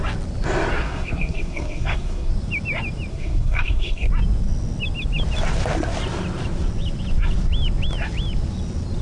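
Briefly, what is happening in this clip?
Coyotes yipping in short quick runs of high-pitched calls, several runs in a row, over a steady low rumble.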